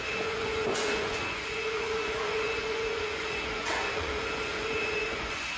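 A faint, steady hum at a single pitch, with two soft clicks about three seconds apart.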